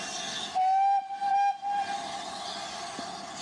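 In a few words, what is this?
steam whistle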